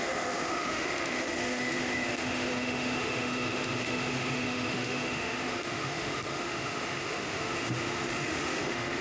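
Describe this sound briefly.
Hair dryer running steadily, its motor and fan blowing air to fan a wood-stove fire.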